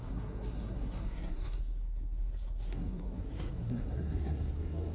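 Inside the cabin of a Honda N-ONE RS, its small turbocharged three-cylinder engine and road noise make a steady low rumble as the car drives off, with the engine note rising and falling about halfway through.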